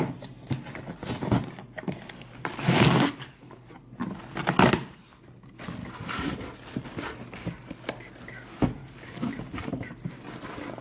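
Cardboard shipping box being opened by hand: irregular scraping, tearing and rustling of cardboard and packing tape, with two louder scrapes around a third of the way in, as the flaps are pulled open and the product box slides out.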